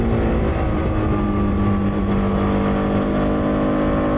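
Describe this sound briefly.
TVS Apache RR 310's 312 cc single-cylinder engine running under way at a steady cruise, its note climbing slowly.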